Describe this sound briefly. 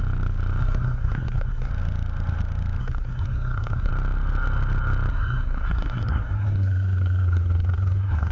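Polaris RZR 900 XP side-by-side heard from on board on a rough track: the engine runs steadily under way, with the rattle and clatter of the machine over rocks.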